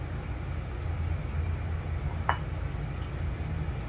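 Steady low machine hum, with a single short sharp clink about two and a half seconds in.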